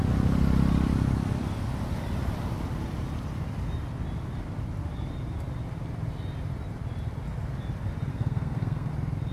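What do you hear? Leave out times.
Dense street traffic dominated by motor scooters and motorbikes, a steady mix of small engines humming.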